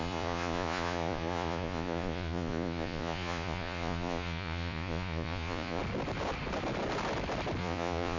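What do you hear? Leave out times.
Wind blasting across the microphone held outside a fast-running express train, over the train's steady rumble and rattling wheel noise on the track. A loud, unbroken roar throughout.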